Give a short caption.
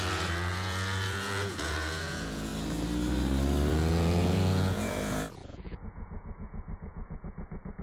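Motorcycle engines on track, revving up and down again and again as the bikes accelerate and back off through the corners.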